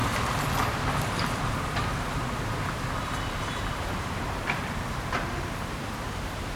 Sound effects > Human sounds and actions
MALLORCA TOWN 04
Recorded around a mixed-use neighbourhood of Palma in the early evening. 4 lanes of traffic including busses driving by, the banging of flower market being dismantled can be heard sometimes. People talking etc. Recorded with a Zoom H6, compressed slightly